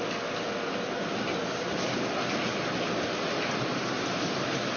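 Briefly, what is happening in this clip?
Bombardier T1 subway car running at speed, heard from inside the car: a continuous rumble of wheels on rail.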